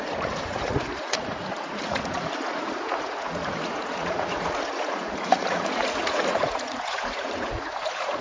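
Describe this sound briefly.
Small lake waves lapping and trickling among shoreline rocks, a steady watery wash, with a few short clicks and knocks.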